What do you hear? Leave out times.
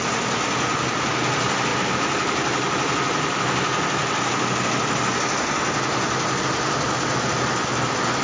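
Multi-head industrial embroidery machine running, its many heads stitching together in a steady mechanical chatter with a constant high whine.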